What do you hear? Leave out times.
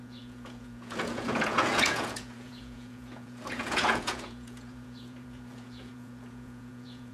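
Large Kenmore microwave oven running with a steady electrical hum while heating a whole spaghetti squash.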